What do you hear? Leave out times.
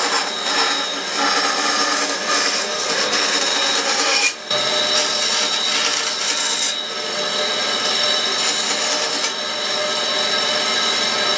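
Bandsaw running and cutting through wood along a curved line, with a steady high whine and a sawing noise that swells and eases as the piece is fed through the blade.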